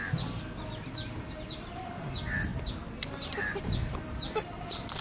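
Young fighting-breed chickens, about four months old, clucking softly, alongside a run of short, high, falling chirps about twice a second. A brief patch of clicking rustle comes near the end.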